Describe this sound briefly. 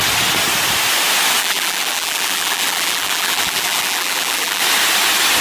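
Water pouring over a low weir and running through a rocky river bed.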